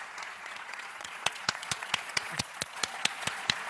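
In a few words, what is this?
applause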